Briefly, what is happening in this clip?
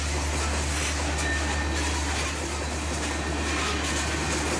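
Freight train's covered hopper cars rolling past steadily, wheels clattering over the rail joints.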